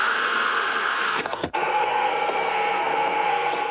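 Loud, steady static hiss like a radio signal. About two seconds in it changes to a hiss carrying a steady humming tone, and it cuts off suddenly at the end.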